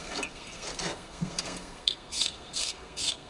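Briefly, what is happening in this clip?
Rubbing strokes by hand on a work surface.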